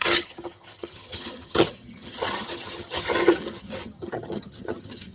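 Plastic stretch wrap being cut and pulled off a cardboard box: irregular crinkling and rustling, with two sharper clicks, one shortly after the start and one a little before two seconds in.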